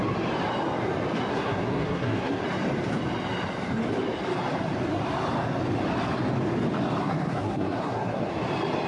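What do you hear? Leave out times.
Container and tank wagons of a freight train rolling past at close range, wheels clattering steadily over the rail joints, with a thin wavering squeal from the wheels.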